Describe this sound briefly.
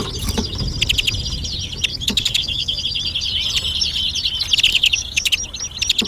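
Caged male European greenfinch, set out as a decoy call bird, singing: a steady run of twittering trills and sharp repeated notes.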